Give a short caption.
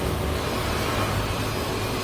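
WSFM-series extrusion laminating machine running, with paperboard web feeding through its rollers: a steady mechanical drone with a few steady tones.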